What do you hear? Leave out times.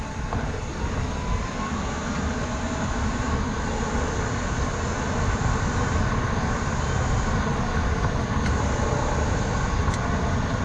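Road and running noise of a 2018 Mitsubishi Outlander on the move, heard from under the car by its rear suspension: a steady low rumble with a faint whine.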